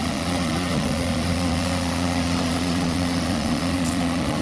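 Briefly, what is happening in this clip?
Komatsu PC200-8 amphibious excavator's six-cylinder diesel engine running steadily as the long arm swings and digs, its pitch shifting slightly a few times.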